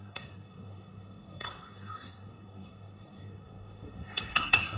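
Metal spoon clinking and scraping against china and ceramic bowls as butter is scooped onto flour, with a quick run of ringing taps near the end.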